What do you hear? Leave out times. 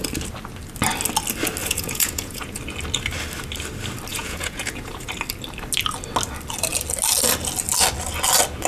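Close-miked chewing and crunching of crispy fried chicken.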